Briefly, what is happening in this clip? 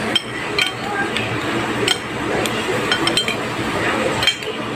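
Metal spoon clinking and scraping against a ceramic plate as dressed cucumber slices are tossed, in many irregular sharp clinks.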